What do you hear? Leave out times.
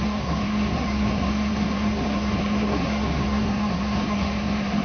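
Cabin drone of a Piper Turbo Arrow's turbocharged piston engine and propeller on final approach, holding a steady pitch.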